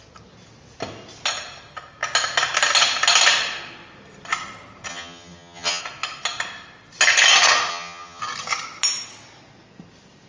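A loose DB killer tube rattling and clanking against the inside of a 2017 KTM Duke's detached exhaust silencer as the silencer is shaken and worked to free it, in several bursts of metallic clatter with a sharp clank near the end.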